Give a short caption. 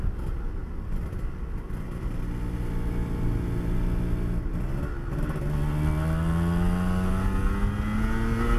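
Kawasaki Ninja RR two-stroke single-cylinder engine with an Eighty Racing aftermarket exhaust, running under way.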